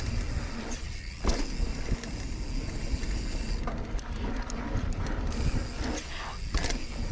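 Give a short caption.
Mountain bike riding fast down a dry dirt trail: tyres rolling over dirt and roots with frequent knocks and rattles from the bike over bumps, under a heavy rumble of wind on the microphone.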